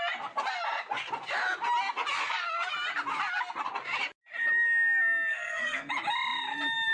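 A flock of Sonali chickens clucking and squawking all at once. After a sudden brief break about four seconds in, roosters crow, several long drawn-out calls overlapping.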